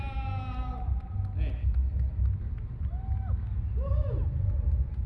Xinpu Station, New Taipei City - Street dance competitions
New Taipei City, Taiwan